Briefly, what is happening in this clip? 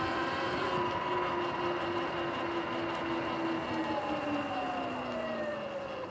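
Sur-Ron electric dirt bike's motor whine rising and falling in pitch with speed, over wind and tyre noise.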